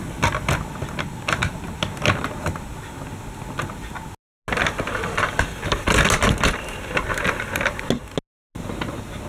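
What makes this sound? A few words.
toy train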